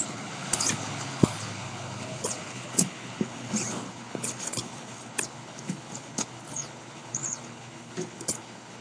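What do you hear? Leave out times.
Many short, high-pitched squeaks, each falling in pitch and scattered irregularly, from a pinkie mouse being bitten and eaten by a yearling box turtle.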